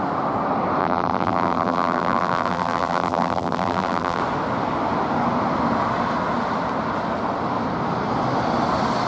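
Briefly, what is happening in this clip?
Steady roar of road traffic passing close by, mixed with the jet engines of an Airbus A320 landing and slowing on the runway.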